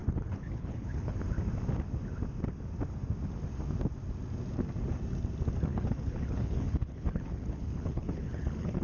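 Wind buffeting the microphone of a moving motorcycle, steady and loud, with the bike's engine and road noise underneath.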